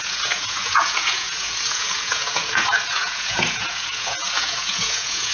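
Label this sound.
frying food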